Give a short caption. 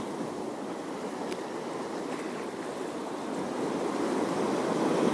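Sea waves washing in with some wind.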